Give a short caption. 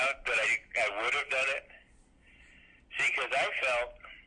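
Speech only: a man talking in two short stretches with pauses between, the voice thin as if heard over a telephone line.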